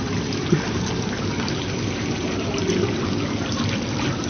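Water trickling and running steadily in an open koi pool.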